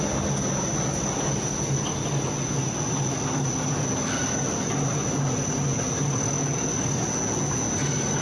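Two-colour flexographic printing machine running steadily, its rollers carrying and rewinding the printed paper web: an even mechanical hum with a thin, high, steady whine above it.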